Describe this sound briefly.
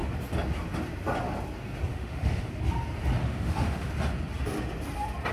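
Freight train of hopper wagons rolling past close by: a steady low rumble of wheels on rail, with frequent irregular clicks and clanks from wheels over rail joints and a few brief squeaks.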